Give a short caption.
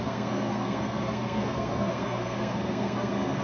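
Steady low hum with a light hiss, like a fan or ventilation running in a small room.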